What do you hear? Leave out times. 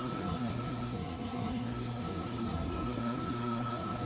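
Steady plant-room machinery hum with a few steady tones.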